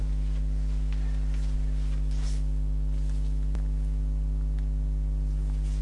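Steady low electrical mains hum with its overtones, unchanging, with a few faint ticks over it.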